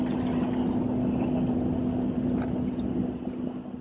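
Steady hum inside a car's cabin, with one constant low tone under an even rushing noise.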